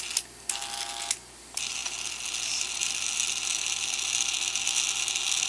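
Treadmill incline motor running, turning its plastic reduction gear and the threaded nut along the lead screw: two brief whirs in the first second and a half, then a steady high whine from about two seconds in, growing slightly louder.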